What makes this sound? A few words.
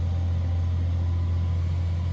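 excavator engine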